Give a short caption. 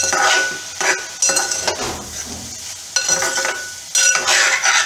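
Steel spoon stirring cooked vegetables in a metal cooking pot: soft wet scraping, with about a dozen irregular clinks of the spoon against the pot, each ringing briefly.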